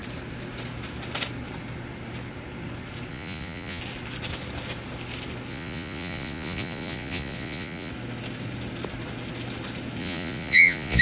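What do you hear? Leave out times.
Pembroke Welsh Corgi puppies scuffling on newspaper, their paws rustling and scratching the paper.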